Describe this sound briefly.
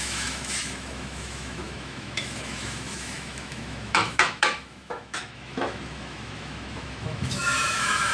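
Steady hiss of a gas burner under a frying pan of jjamppong broth simmering on the flame, broken by scattered sharp clinks and knocks of a utensil against the pan.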